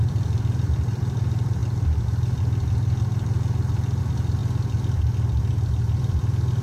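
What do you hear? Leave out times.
A vehicle engine idling steadily, an even low hum.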